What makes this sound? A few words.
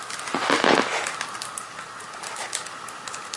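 shrink wrap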